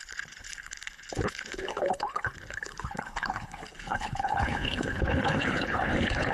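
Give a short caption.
Underwater crackle of faint clicks.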